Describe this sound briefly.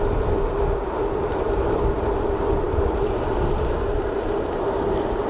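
Wind buffeting the microphone of a bicycle-mounted action camera, with a steady droning hum from a gravel bike rolling along a tarmac road.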